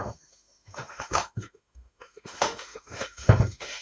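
Irregular light clicks and knocks from objects being handled on a tabletop, about a dozen in four seconds, the loudest group about three and a half seconds in.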